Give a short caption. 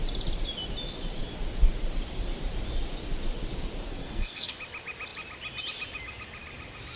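Outdoor ambience of many small birds chirping and singing over a steady low background noise, with a few sharp clicks.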